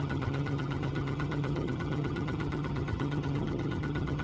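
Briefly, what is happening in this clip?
Quick H-140R mini rice combine harvester running steadily as it works through the rice.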